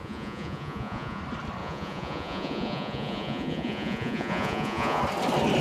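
Steady vehicle engine and road noise, growing louder over the last couple of seconds as a large truck comes close alongside.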